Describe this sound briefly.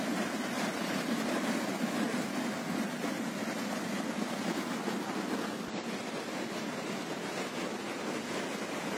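River in flood: fast, muddy floodwater churning in large standing waves, heard as a loud, steady, deep rush of water.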